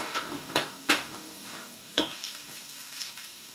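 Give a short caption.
Kitchen items being cleared off a countertop: several sharp knocks and clinks of dishes and utensils.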